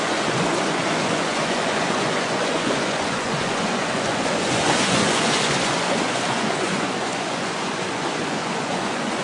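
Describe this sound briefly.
Shallow, rocky stream rushing steadily over riffles.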